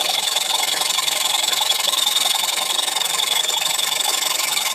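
Hacksaw cutting through a metal bar held in a lathe chuck: rapid back-and-forth strokes making a steady rasping hiss with a high ringing edge, stopping right at the end.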